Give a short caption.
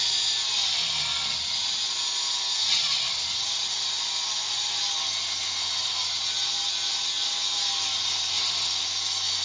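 A power tool running steadily.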